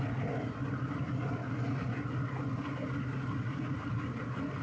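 Towboat's outboard engine idling, a steady low hum.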